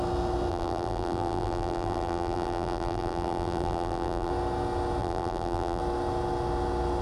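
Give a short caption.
Delta DJ-20 jointer running steadily with an even hum and whine, as a thin board is fed slowly over its Byrd Shelix helical cutterhead.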